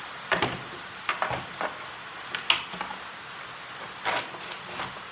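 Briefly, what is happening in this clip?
Homemade steel clamps being handled and fitted onto a fibreglass part: irregular metal knocks and clicks.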